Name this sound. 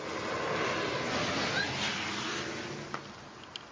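sparklers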